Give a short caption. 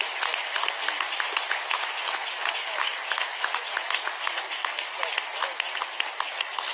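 A large audience applauding: many people clapping in a dense, steady patter.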